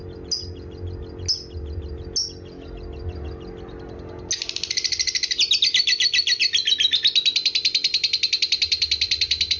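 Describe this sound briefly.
Lovebird calling.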